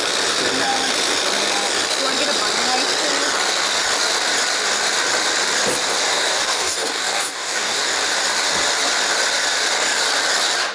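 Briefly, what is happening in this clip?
Immersion blender fitted with a chopper bowl running steadily, blending thick medjool date and cocoa frosting.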